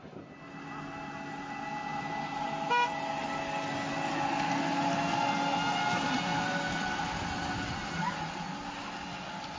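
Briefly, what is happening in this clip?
Miniature railway locomotive's chime whistle blowing two long blasts, each a chord of several tones.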